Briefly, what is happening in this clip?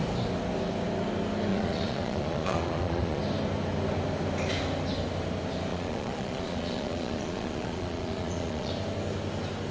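Stainless-steel rice-cracker and fish-cake fryer running with a steady motor hum and scattered metallic clicks and knocks.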